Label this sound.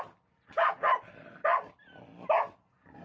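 dog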